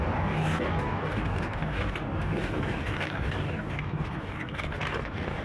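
Brown paper bag being handled and opened, rustling and crinkling in many short crackles, over a steady rumble of street traffic.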